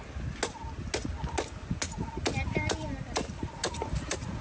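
Curved cleaver-like knife chopping through a large fish into steaks on a wooden stump chopping block: about ten sharp chops, evenly paced at roughly two a second.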